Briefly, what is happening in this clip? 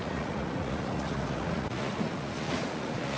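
Outboard motors of passing boats running, with water washing and splashing against the hulls and wind on the microphone.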